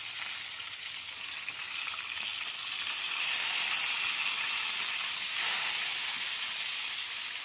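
Pieces of tulingan (bullet tuna) frying in hot oil in a pan: a loud, steady sizzle that grows louder in steps three times.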